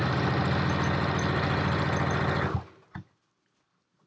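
Brother electric sewing machine running a seam in a steady stitch rhythm for a little under three seconds, then stopping.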